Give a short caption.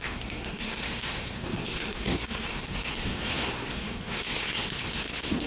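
Clear plastic packaging bags crinkling and rustling as gloved hands handle and pack bags of powder, with a few short knocks scattered through.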